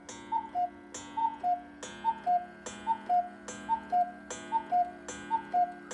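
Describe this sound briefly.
German cuckoo clock striking twelve o'clock.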